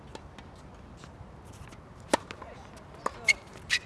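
Tennis ball struck by a racket and bouncing on a hard court during a rally: sharp pops, the loudest about halfway through, then three or four more in quick succession near the end, two of them with a short squeak.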